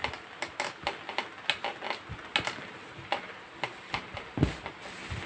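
Irregular small clicks and taps of hands working yarn through calico stretched on a stitching frame, with one duller knock about four and a half seconds in.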